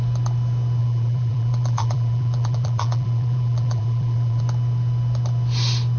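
Scattered light clicks of a computer mouse and keyboard as a list is copied and pasted, two of them a little louder about one and a half and two and a half seconds in, over a steady low hum.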